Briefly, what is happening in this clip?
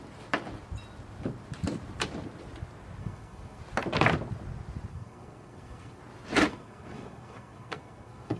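Scattered knocks and clunks of gear being handled around a heavy welder at the back of a van.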